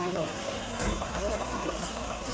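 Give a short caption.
Vehicles driving past on a street, engines running, with indistinct voices in the background.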